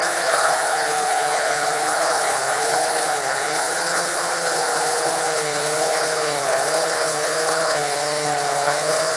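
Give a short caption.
Two-stroke chainsaw running at high throttle, cutting down through a bundle of thin firewood logs.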